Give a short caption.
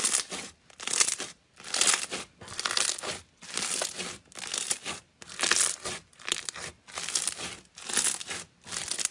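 Hands squeezing and kneading slime.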